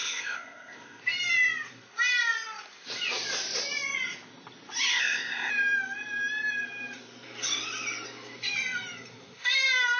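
Recorded cat meows played from a computer's speakers: a string of about eight separate high meows, one drawn out about four and a half seconds in and a loud one near the end. A short hiss-like burst of noise comes about two and a half seconds in.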